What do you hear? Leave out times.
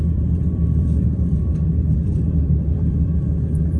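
Steady low rumble of an airliner's cabin on the ground before takeoff, with a faint steady hum laid over it.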